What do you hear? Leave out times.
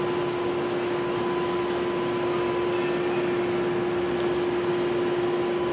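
Komatsu PC 490 long-reach demolition excavator running steadily at working revs, its diesel engine and hydraulics giving a constant droning hum with a steady whine in it.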